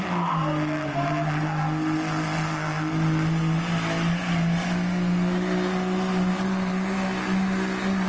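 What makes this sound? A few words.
diesel truck engine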